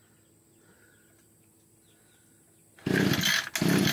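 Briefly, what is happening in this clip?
Echo two-stroke string trimmer being pull-started.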